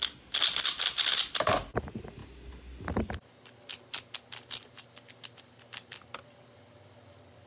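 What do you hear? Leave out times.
Rapid clacking of a 3x3 speedcube's layers being turned fast in a speedsolve, here a Valk 3 M stickerless cube.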